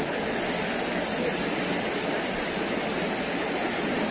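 Steady rushing of stream water, an even noise with no separate events.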